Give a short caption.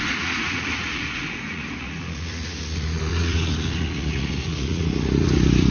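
Motorcycles and a car passing on a wet road, engines running and tyres hissing on the wet asphalt.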